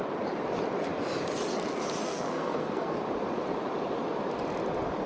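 Steady rushing of river water around a drift boat, with a brief higher hiss about one and a half seconds in.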